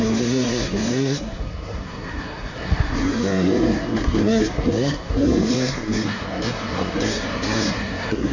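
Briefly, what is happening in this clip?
Yamaha YZ250 two-stroke single-cylinder dirt bike engine, loud and close, revving up and down repeatedly as the rider works the throttle along the trail.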